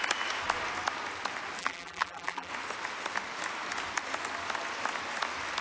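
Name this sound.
audience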